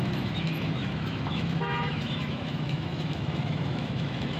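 A vehicle horn toots once, briefly, about two seconds in, over a steady low hum and road noise.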